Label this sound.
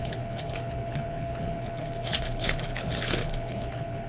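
foil wrapper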